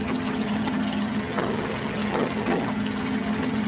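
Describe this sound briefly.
Steady machinery drone from the harvest boat's engine and crane hydraulics, with frequent irregular knocks and slaps as salmon are dumped from a brail net onto a sorting table and handled.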